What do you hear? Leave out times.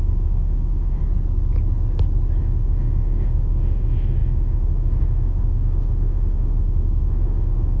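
Union Pacific freight train's last cars passing close by, heard from inside a car.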